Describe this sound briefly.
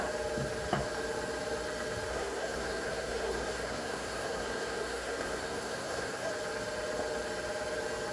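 Stand mixer running steadily on its lowest speed, its wire whisk beating a cake batter in a stainless steel bowl, a constant motor hum.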